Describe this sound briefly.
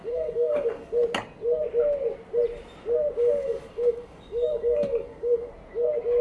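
A dove cooing.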